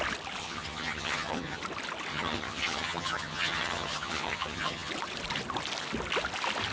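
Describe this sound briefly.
Sea kayak being paddled through a light chop: continuous rushing and splashing of water along the hull, with irregular splashes as the paddle blades dip in and lift out, shedding spray.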